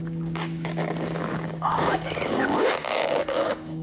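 Zipper on a Viture XR glasses' hard-shell carrying case being pulled open: a rasping zip of about a second, starting about two seconds in.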